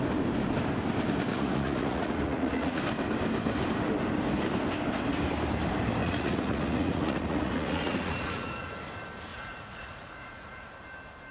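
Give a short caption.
Intermodal freight train of highway trailers on flatcars passing close by: a loud, steady rumble with the clickety-clack of wheels over the rail joints.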